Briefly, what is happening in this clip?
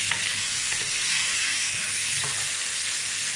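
Diced chicken and baby corn sizzling in a hot wok, stirred with a wooden spatula, with a steady frying hiss and scattered light scrapes and taps of the spatula against the pan.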